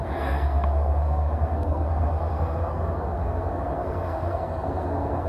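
Freight cars, covered grain hoppers among them, rolling slowly along a rail-yard track during shunting. Their wheels on the rails make a steady low rumble.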